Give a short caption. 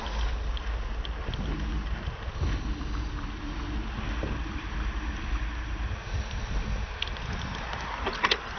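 Wind rumbling on the microphone of a camera on a moving bicycle, over tyre and road noise on asphalt, with a few sharp rattles.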